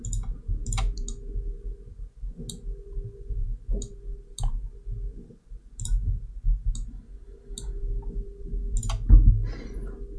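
Computer mouse buttons clicking at irregular intervals, singly and in quick pairs, over a faint steady hum.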